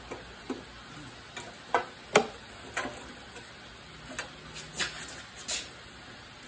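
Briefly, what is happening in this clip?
Light, irregular clicks and taps of a Briggs & Stratton lawn mower engine's recoil starter being worked down into place on the engine.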